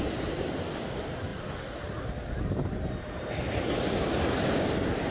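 Ocean surf washing up the beach, with wind buffeting the microphone. The hiss of the surf grows louder about three and a half seconds in.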